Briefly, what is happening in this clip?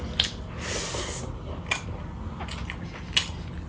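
Close-up mukbang eating sounds: chewing with frequent short wet clicks and lip smacks as rice and pork curry are eaten by hand. A low steady hum runs underneath.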